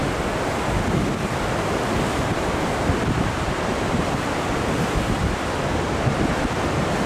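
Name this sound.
ocean surf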